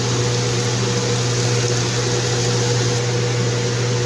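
Boneless chicken sizzling in an uncovered steel pan as the last of its cooking water boils off, a steady hiss with a constant low hum underneath.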